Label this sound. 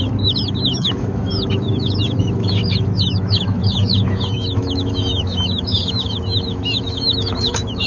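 chick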